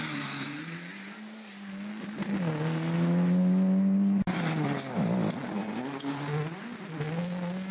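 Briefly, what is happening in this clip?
Rally car engines at full throttle, accelerating out of a hairpin, with the pitch climbing and dropping back at each gear change.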